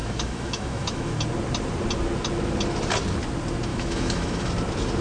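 Cabin sound of the 2019 Honda Ridgeline's 3.5-litre V6 and tyres as the truck pulls away and gathers speed: a steady low hum growing slightly louder. Over it a turn signal ticks lightly about three times a second, with one sharper click about three seconds in.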